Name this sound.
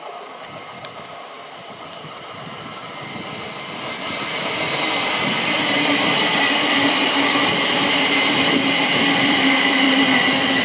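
electric train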